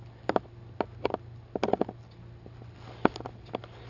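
Screwdriver working a footpad screw on a twin-tip kiteboard: a string of irregular short clicks and taps as the tool seats and turns and is handled against the pad and board.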